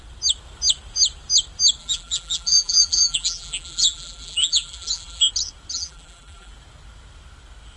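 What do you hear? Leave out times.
Male bluethroat singing: long phrases built of fast runs of repeated high, ringing notes.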